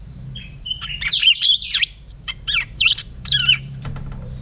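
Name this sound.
songbird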